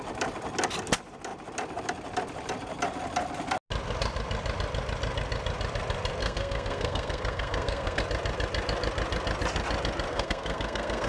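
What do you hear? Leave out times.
Antique hit-and-miss stationary engine running.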